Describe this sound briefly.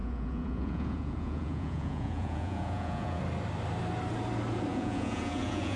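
Leitner LH500 snow groomer's MAN D2866 six-cylinder diesel working under load while pushing chopped maize silage: a steady low engine drone with a higher whine that climbs and dips in pitch.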